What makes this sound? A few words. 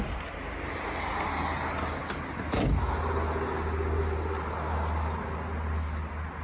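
car door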